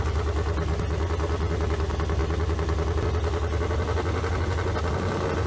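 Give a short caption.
Toyota K-series four-cylinder petrol engine of a longtail racing boat running hard under way, loud and steady.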